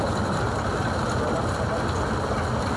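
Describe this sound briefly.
Stone crusher running under load: a steady low machine rumble with dense crackling and cracking of rock being broken.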